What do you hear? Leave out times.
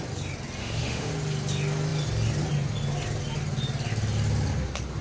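A low engine hum running steadily.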